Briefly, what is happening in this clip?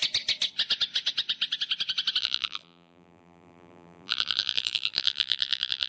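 Sparrows giving rapid fighting calls.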